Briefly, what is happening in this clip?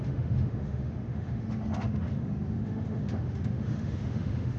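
Intercity bus heard from inside the cabin while driving: a steady low engine and road drone, with scattered clicks and rattles from the bodywork throughout.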